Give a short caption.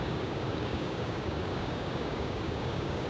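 Ocean surf from a chest-high typhoon swell, breaking and washing in a continuous roar, with some wind rumbling on the microphone.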